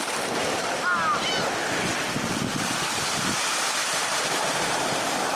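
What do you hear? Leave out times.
Wind blowing on the microphone over harbor water lapping against a concrete quay wall.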